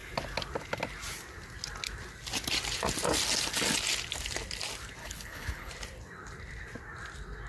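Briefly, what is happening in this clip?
Light clicks and scraping of a screwdriver turning a Phillips screw into the plastic body panel of a Honda Dio scooter.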